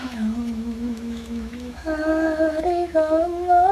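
A girl humming a tune: one long low note for about two seconds, then a few higher notes that step up and down.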